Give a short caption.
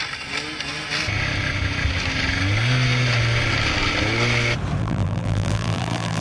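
Snowmobile engines revving while the sleds cross open river water, the engine pitch climbing and dropping several times.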